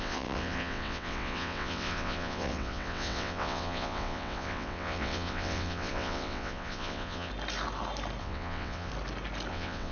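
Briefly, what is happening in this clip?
Beans and plantain porridge bubbling as it simmers in a pot.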